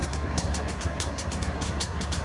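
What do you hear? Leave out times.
Union Pacific GE AC44CW-type diesel-electric locomotives running: a steady, deep engine drone with a dense stream of sharp clicks over it.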